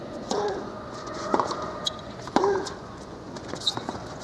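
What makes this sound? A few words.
tennis rally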